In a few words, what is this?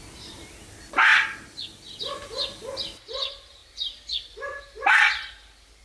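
dog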